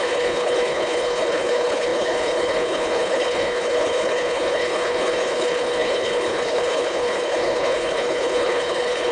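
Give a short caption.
Search-and-rescue helicopter in flight: a loud, steady drone from its turbine engine, gearbox and rotors, with a constant high whine above it, unchanging throughout.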